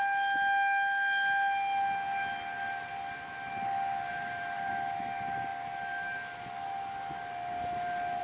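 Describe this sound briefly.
Outdoor tornado warning sirens sounding a long, steady wail that swells and fades, with two sirens at slightly different pitches overlapping.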